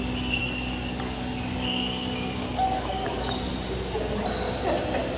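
Court shoes squeaking on a badminton court floor as players move, in several short high squeals, with a sharp racket smack on the shuttlecock near the end.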